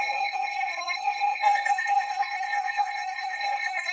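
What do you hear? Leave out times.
Several NOAA weather alert radios sounding their alarms at once: rapid pulsed beeps at different pitches overlapping, with a steady tone underneath.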